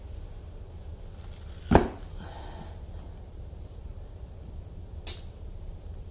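Two short, sharp clicks about three seconds apart, the first louder, from hands handling a drinking straw and an orange; otherwise faint room tone.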